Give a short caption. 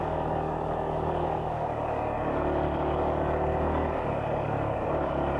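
Motorcycle engine running while riding, its pitch stepping up and down with throttle and gear changes.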